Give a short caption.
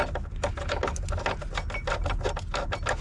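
Irregular metallic clicks, knocks and scrapes of hand tools and fittings being worked around a car battery in its tray.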